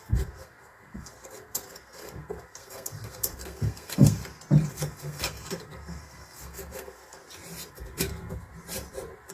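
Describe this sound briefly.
Small screwdriver scraping and picking at sediment and scale packed inside the open end of a copper hot-water pipe: irregular scratching with scattered sharp clicks of metal on metal. The debris is the clog that choked the hot water flow.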